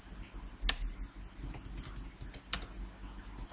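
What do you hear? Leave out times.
Computer keyboard typing.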